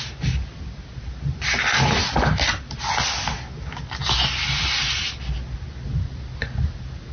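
Pages of a photo book turned and smoothed by hand: three faint rustling swishes of paper.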